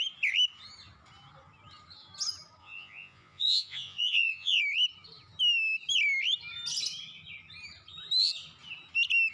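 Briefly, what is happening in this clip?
An oriental magpie-robin (kacer) singing loudly: short phrases of rapid whistles that swoop up and down.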